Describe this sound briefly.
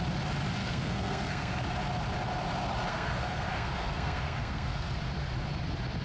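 Boeing 787-9 Dreamliner's twin turbofan engines running as the airliner rolls down the runway away from the listener: a loud, steady rumble with faint whining tones above it.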